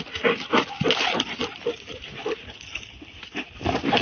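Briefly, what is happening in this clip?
Two dogs sniffing and snuffling with their noses pushed into a hole in dry stubble, with rustling and crunching of dry straw and soil in irregular bursts.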